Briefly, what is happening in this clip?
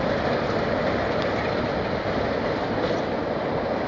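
Diesel-hauled charter train with a West Coast Railways Class 47 locomotive on the rear, running slowly away along the loop. It makes a steady rumble of engine and wheels that fades gradually, with a couple of faint clicks from the track.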